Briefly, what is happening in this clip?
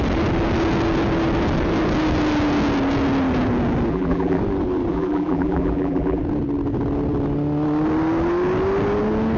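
Motorcycle engine running at speed under changing throttle.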